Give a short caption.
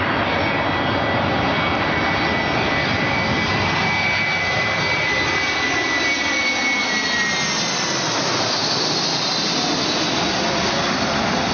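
Jet airliner engines on landing approach.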